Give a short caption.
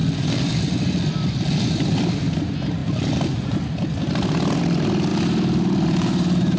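Several Harley-Davidson V-twin motorcycles running and riding off past, the engines rising in revs as they pull away, with voices mixed in.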